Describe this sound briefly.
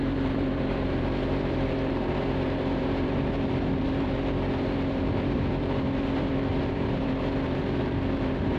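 Speedboat engine running steadily at constant speed, a continuous drone over a hiss of rushing water.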